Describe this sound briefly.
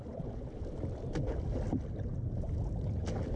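Wind buffeting the microphone over water sloshing around a small oar-rowed wooden fishing boat, with no engine. Scattered short knocks come from the wooden oar working against its rope-lashed thole pin.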